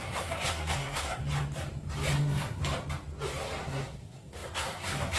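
A spoon scraping and pressing thick mango pulp through a mesh strainer, a quick run of rasping strokes, several a second, with a brief pause a little past the middle. A low steady hum runs underneath.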